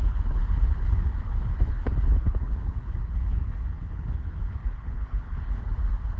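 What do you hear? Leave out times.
Loud, low road and wind rumble of a car travelling at speed on a motorway, heard from inside the vehicle.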